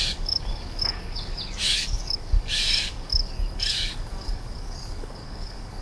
Paseo Rd, Colorado Springs, CO, USA - Palmer Park evening chorus
Woodhouse's Scrub-Jays, Spotted Towhees, Robins, Flickers, crickets and other birds on a breezy evening in Palmer Park